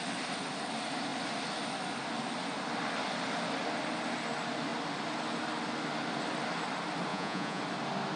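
Pilatus PC-21 trainer's turboprop engine and propeller running steadily at taxiing power. A brief break and a louder burst come at the very end.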